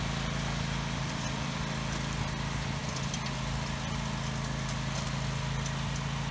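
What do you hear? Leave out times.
Grillo Climber 9.22 ride-on brush mower running steadily at working speed as it cuts through tall weeds, its engine giving an even, unchanging hum. A few sharp clicks sound over it.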